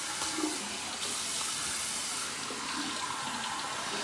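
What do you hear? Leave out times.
Bathroom sink tap running steadily while water is splashed onto the face to rinse it after a shave.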